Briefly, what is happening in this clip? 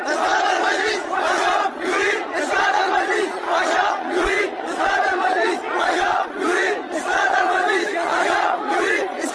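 A large crowd of worshippers chanting loudly together in unison, many voices massed into one continuous, pulsing chant.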